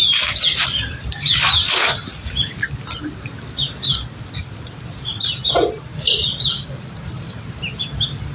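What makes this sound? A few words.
chicken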